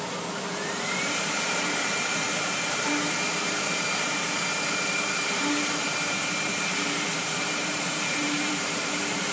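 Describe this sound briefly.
Casadei Multi Ranger RS 4221 vertical CNC panel machining centre working a wooden panel.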